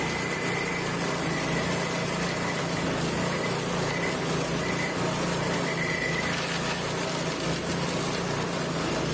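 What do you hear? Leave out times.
Homemade grass chopper driven by a small engine, running steadily at speed while leafy branches and dry stalks are fed in and shredded by its blades, which are cut from used brush-cutter blades.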